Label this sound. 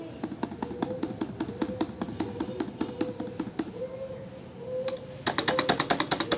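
keyboard space bar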